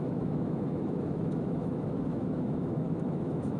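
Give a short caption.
Steady cabin noise inside a jet airliner in flight: the engines and the air rushing past the fuselage make an even, unbroken low rumble.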